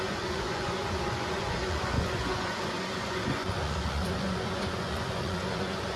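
Steady mechanical hum and noise, with a soft knock a little over one and a half seconds in and another about a second later.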